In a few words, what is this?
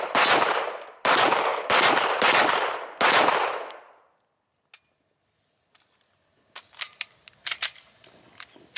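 pistol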